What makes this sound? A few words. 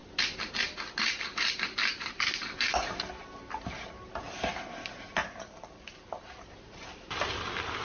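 frying food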